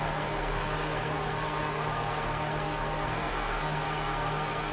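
Steady electrical mains hum with a stack of buzzy overtones over a background hiss.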